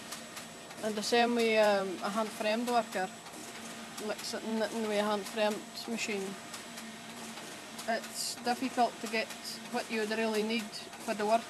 This is Sandra Johnson and I talking about the differences between domestic knitting machines, hand knitting and industrial knitting machines. In the background, the shima machine churns on. This is where Sandra works as a linker; she also has a croft in Yell and her own flock of Shetland sheep. I loved meeting Sandra, who has a hand in every part of the wool industry here on Shetland, from growing the wool at the start, to seaming up knitted garments at the end.In this recording she also discusses her work as a freelance machine knitwear linker, and the work she did in this capacity. Recorded with Audio Technica BP4029 and FOSTEX FR-2LE.